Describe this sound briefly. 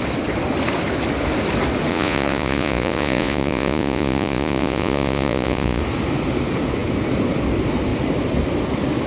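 Ocean surf breaking and washing up on a sandy beach in a steady roar, with wind rushing over the microphone in a few brief gusts.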